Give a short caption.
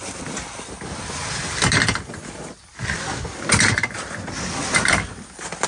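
Handling noises.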